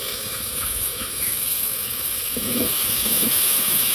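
Hot oil sizzling in a metal karahi as whole cumin and spice paste fry, a steady hiss, with a spatula stirring and knocking against the pan a little past halfway.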